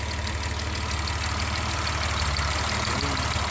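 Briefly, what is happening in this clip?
1972 Datsun 240Z's straight-six engine with twin carburettors idling steadily with the hood open, with a light, rapid, even ticking over the running.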